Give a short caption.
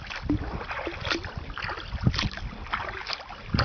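Kayak paddling: the paddle blades dip and splash in lake water stroke after stroke.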